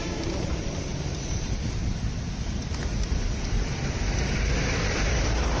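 Wind buffeting the microphone outdoors: a loud, steady low rumble, with a short pitched tone at the very start and a louder hiss swelling about four and a half seconds in.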